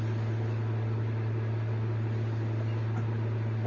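Steady low electrical hum with a few overtones, with a couple of faint ticks near the end.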